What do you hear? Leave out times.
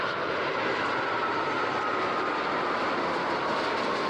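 Airbus A330-300's twin Rolls-Royce Trent 700 turbofans on final approach, a steady jet noise with a fan whine that slowly falls in pitch as the airliner comes closer.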